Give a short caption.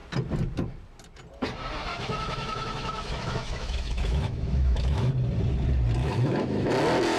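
Ford Bronco's 302 V8 through a true dual glasspack exhaust, heard from inside the cab.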